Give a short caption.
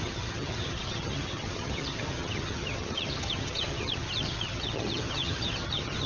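Ducklings peeping faintly: quick runs of short high cheeps in two spells.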